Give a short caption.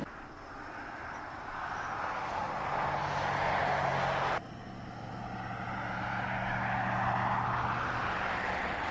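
Highway traffic passing close by.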